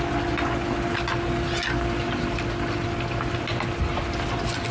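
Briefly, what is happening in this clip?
Pond water sloshing and splashing irregularly as a long-handled pole is worked around a clogged pond pump to clear out the gunk, over a steady hum.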